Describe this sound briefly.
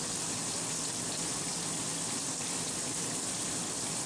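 Kenmore 800 Series top-load washer with water rushing into the tub, a steady even gush that sounds like the machine filling.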